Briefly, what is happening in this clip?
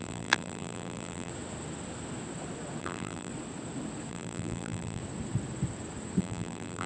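Steady high-pitched insect chorus over a low rumble, with a few faint clicks.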